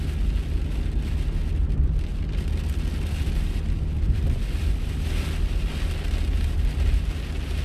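Heavy rain on a moving car, heard from inside the cabin: a steady hiss of rain and wet tyres over a low engine and road rumble.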